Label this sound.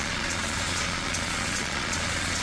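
bowl feeder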